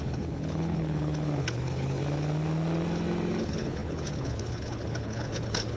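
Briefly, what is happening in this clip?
Race car engine pulling away and accelerating through the gears, its pitch climbing and dropping at each shift.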